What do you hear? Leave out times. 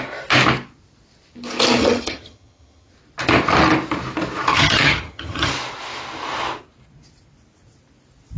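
Markers and pens clattering on a desk as they are handled around a plastic pen cup, in several short bursts of rattling.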